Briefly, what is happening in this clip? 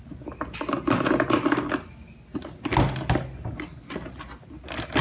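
Irregular knocks and clicks of a screwdriver and hands on the hollow plastic casing of a Kärcher K2 pressure washer as its housing screws are undone and the casing is handled.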